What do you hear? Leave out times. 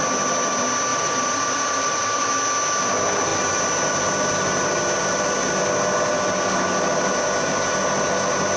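Hafco HM 54GV milling machine running, with an end mill taking a skimming cut across the top of an aluminium block. A steady machine whine throughout.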